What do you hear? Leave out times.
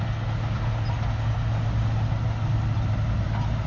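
Shantui crawler bulldozer's diesel engine running steadily under working load.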